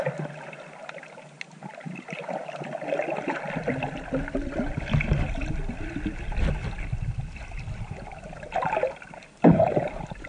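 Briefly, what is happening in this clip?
Water sloshing and gurgling around a GoPro camera in its waterproof housing as a swimmer moves through the sea, with scattered small clicks and a few louder surges of water.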